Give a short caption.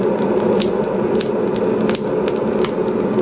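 Split logs burning in the open firebox of a wood-fired boiler, crackling with irregular sharp pops over a steady rushing noise.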